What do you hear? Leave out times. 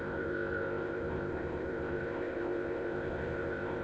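Small boat's engine running steadily at cruising speed, its pitch holding constant, with wind noise on the microphone.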